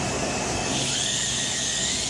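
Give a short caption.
Power drill running steadily as its bit drills a pilot hole into a broken, seized cam plate bolt for an extractor. Its whine shifts up and down in pitch several times as the drill speeds up and slows.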